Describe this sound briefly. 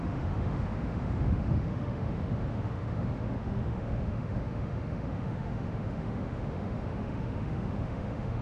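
Ocean surf washing in over a sandy beach and around rocks, a steady rush of breaking waves with gentle swells in level. Wind rumbles on the microphone underneath.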